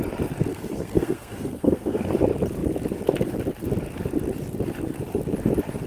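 Wind buffeting the microphone of a camera riding on a moving recumbent bike, an uneven low rushing rumble.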